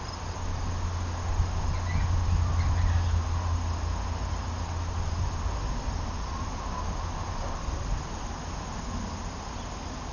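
Steady high chirring of insects, with a low rumble underneath that swells over the first few seconds and then slowly fades.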